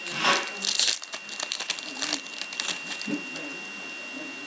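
Foil trading-card pack wrapper crinkling and tearing open as the cards are pulled out, in a few short rustling bursts, the loudest about a second in.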